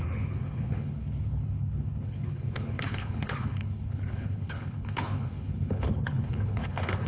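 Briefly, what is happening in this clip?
Plastic CD jewel cases clicking and clacking as they are handled and shuffled.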